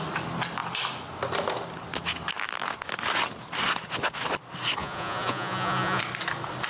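Plastic TV remote controls being handled, a rapid run of clicks and rattles through the first half, over a steady low hum with hiss.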